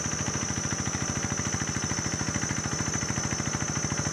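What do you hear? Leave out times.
Small single-cylinder engine of a walk-behind paddy tractor with cage wheels running steadily at an even, rapid beat as it works a flooded rice field. A steady high-pitched whine sounds alongside it.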